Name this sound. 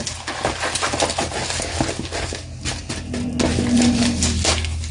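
canvas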